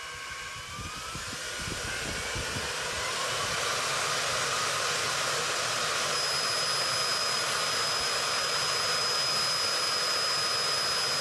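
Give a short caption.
Dell PowerEdge M1000E blade chassis fans spinning up at power-on from scratch.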